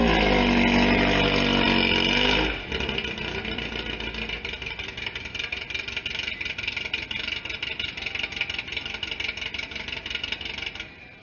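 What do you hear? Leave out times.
Air-cooled flat-four engine of a 1955 VW Beetle.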